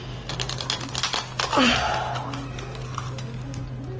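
Sea urchin shell cracking and crunching between teeth as it is bitten open, a quick run of sharp cracks about half a second in. Just after the cracks comes a short grunt of effort that falls in pitch, and then a few faint crackles of shell and spines.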